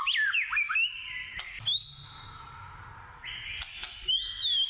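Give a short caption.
White-rumped shama singing a long, unbroken run of quick whistled phrases with rising and falling sweeps, mixed with harsh, raspy crackling notes.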